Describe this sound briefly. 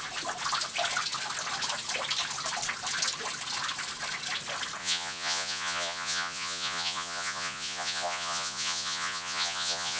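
Water dripping and trickling in a cave: a steady, dense patter of many small drops.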